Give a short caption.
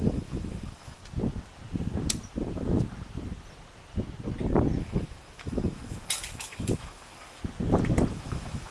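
Hoof nippers snapping through a cow's overgrown hoof toe.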